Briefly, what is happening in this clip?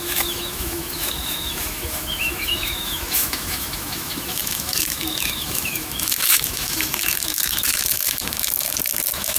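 Crackling and tearing as a fibrous piece of coconut is picked and pulled apart by hand.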